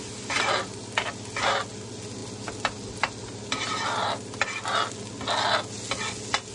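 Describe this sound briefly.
Fried rice sizzling on a flat-top griddle while a metal spatula chops and scrapes through it, breaking up the clumps.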